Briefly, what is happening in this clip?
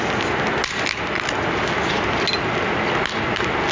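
Scattered short, sharp clicks and snaps as a priest handles the host and paten at the altar, over a steady background hiss.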